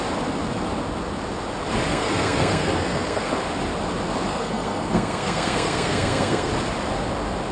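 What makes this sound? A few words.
waves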